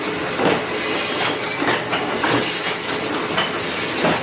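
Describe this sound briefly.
Automatic chain rotator hook wire-forming machine running on 10 mm wire.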